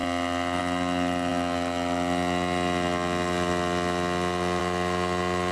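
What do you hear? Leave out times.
A 60 cc gasoline-engine hybrid multirotor in flight: the engine runs at a steady speed together with the whir of the propellers, its pitch shifting slightly now and then.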